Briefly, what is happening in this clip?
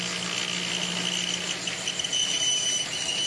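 Traub A-25 single-spindle automatic lathe running, with coolant pouring over the cut and steady machine noise throughout.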